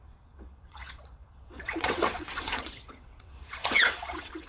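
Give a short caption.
Water splashing in a small inflatable kiddie pool as a toddler slaps and kicks at it, with bright dripping and splattering of drops.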